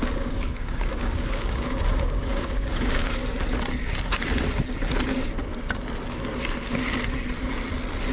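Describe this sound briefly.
NS Bikes Synonym mountain bike ridden fast down a dirt and gravel singletrack: tyres rolling and crunching, the bike rattling, and wind on the microphone, with a few sharp knocks as it hits rocks and bumps.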